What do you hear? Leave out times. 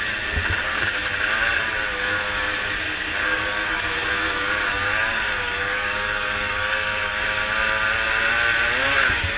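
Engine of an off-road race vehicle running hard, its pitch rising and falling with the throttle.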